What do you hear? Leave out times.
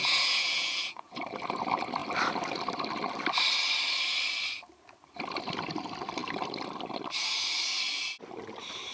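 Scuba regulator breathing underwater.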